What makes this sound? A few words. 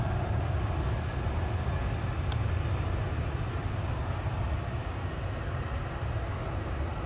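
jet engine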